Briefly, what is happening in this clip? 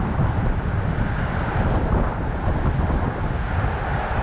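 Wind buffeting the microphone over the steady low rumble of a vehicle in motion.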